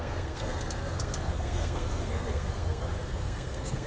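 Tatra 815 6x6 trial truck's diesel engine running with a steady deep rumble as the truck crawls over rough ground, with spectators talking nearby.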